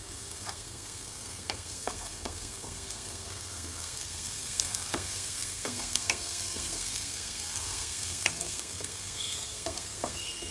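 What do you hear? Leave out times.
Chopped garlic and green chillies frying in a nonstick kadai, with a steady sizzle and the scattered scrapes and taps of a wooden spatula stirring them.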